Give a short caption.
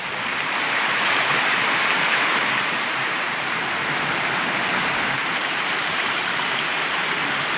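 Small mountain stream rushing over rocky cascades.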